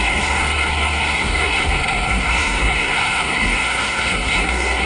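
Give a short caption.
Mercedes-Benz SLS AMG's 6.2-litre V8 at full throttle, heard from inside the cabin. Its pitch climbs steadily through each gear of the automatic gearbox, with four quick upshifts from first to fifth, each a sudden drop in pitch, as the car accelerates hard from about 30 to about 200 km/h.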